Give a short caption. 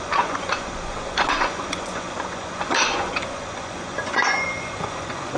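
Fly press blows driving a top tool into red-hot steel on a bolster plate: a sharp metallic clank with a brief ring at each stroke.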